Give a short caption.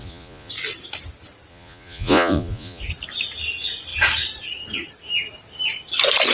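Liquid fertilizer poured from a mug onto the soil of potted plants, splashing in about four short bursts, with faint bird chirps in the background.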